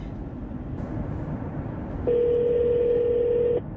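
Telephone ringback tone of an outgoing call, one steady ring about a second and a half long starting about two seconds in, over steady road noise inside a moving car.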